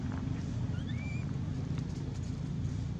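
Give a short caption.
Outdoor ambience.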